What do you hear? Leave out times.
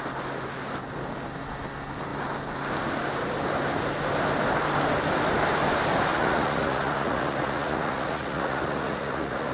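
Airflow rushing over a camera mounted on a Seawind model seaplane in flight, with the plane's motor and propeller droning steadily underneath.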